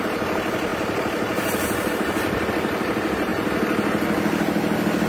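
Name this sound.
truck engine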